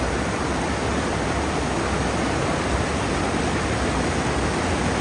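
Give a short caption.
Waterfall and cascading creek water rushing, steady throughout.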